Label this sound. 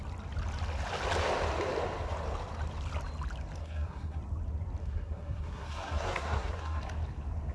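waves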